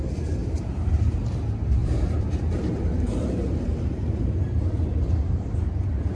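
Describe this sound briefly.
Double-stack intermodal freight train's loaded well cars rolling past close by: a steady low rumble of steel wheels on rail, growing a little louder, with faint scattered clicks higher up.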